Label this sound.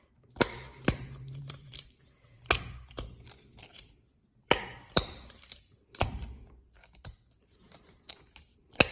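fidget toy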